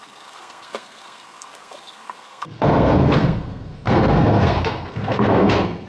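Three loud, heavy impacts, each deep and ringing on before dying away over about a second, the first about halfway through and the others following at intervals of just over a second; faint clicks before them.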